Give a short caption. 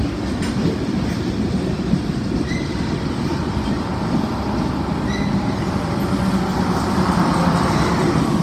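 Union Pacific freight cars rolling past in a long train: a steady low rumble of steel wheels on the rails.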